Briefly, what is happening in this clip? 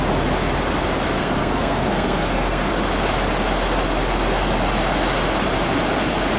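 Rushing, churning canal water and boat wakes, over a steady low rumble from a center-console boat's outboard engine.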